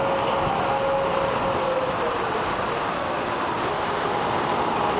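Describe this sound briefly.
Amusement ride's lift machinery running under a steady loud rushing noise as the gondola climbs.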